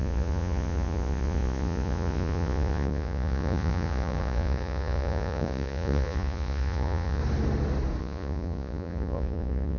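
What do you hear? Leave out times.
Ski-Doo Skandic 900 ACE snowmobile's three-cylinder four-stroke engine running under way, its pitch rising and falling with the throttle.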